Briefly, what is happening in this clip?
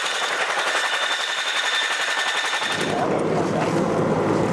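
Tandem-rotor CH-47 Chinook helicopter: loud, rapid rotor chop with engine and turbine noise, and a high whine in some stretches.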